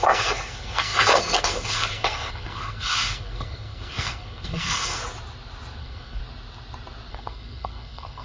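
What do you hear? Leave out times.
Pages of a coloring book being turned by hand.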